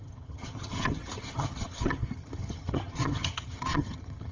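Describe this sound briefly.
Kitchen knife slicing a peeled onion on a wooden cutting board: about seven sharp knocks of the blade on the board, unevenly spaced.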